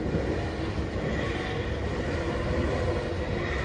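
Enoden (Enoshima Electric Railway) train running, a steady rumble with a faint high whine that grows a little stronger about a second in.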